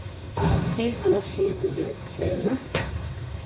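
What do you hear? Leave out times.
Wooden spoon stirring and scraping diced meat in a metal pot over a steady sizzle of frying.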